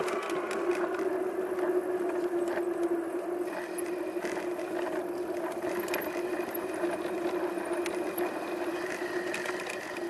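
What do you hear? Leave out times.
A steady mechanical whine from a ride in motion, holding one pitch with overtones above it.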